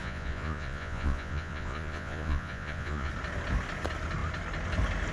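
Land Cruiser safari vehicle driving on a rough track: a steady engine and road rumble with repeated low jolts and rattles.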